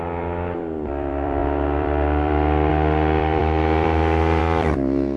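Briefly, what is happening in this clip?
Kawasaki Ninja 250's parallel-twin engine through a Leo Vince GP Corsa slip-on exhaust, revving hard as the bike passes.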